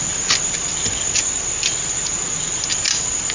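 Small metallic clicks of a 1917 Smith & Wesson .45 ACP revolver being reloaded with a moon clip. There are several faint clicks and one sharper click about three seconds in, over the steady high-pitched chirring of insects.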